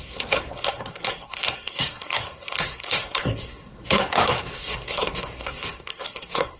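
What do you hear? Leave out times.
Precision screwdriver loosening the captive bottom-cover screws of a Lenovo ThinkPad T16 Gen 2 laptop: irregular light clicks and ticks of the bit on the screws and the case, with the tool and laptop being handled between screws.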